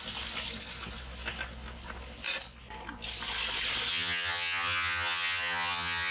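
Water pouring in a steady stream, starting about three seconds in, after one sharp knock.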